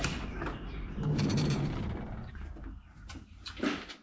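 Camper van door being opened and someone climbing in: a rushing, rumbling noise for about three seconds, then a few sharp clicks and a knock near the end.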